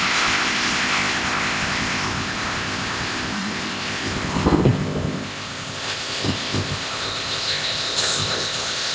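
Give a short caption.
Heavy diesel haul-truck engine running steadily, with a constant rush of noise.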